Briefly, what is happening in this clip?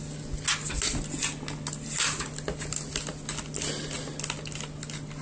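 Irregular sharp clicks and taps of a Phillips screwdriver working small screws out of a Dell Latitude E7240 laptop's base, about a dozen in all.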